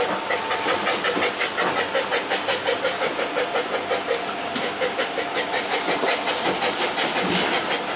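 Pregnant dog panting rapidly and evenly, about five breaths a second.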